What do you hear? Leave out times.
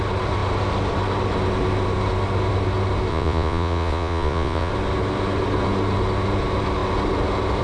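Carburetted Yamaha YZF R1's inline-four engine under way.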